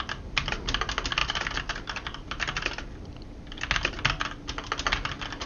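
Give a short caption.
Typing on a computer keyboard.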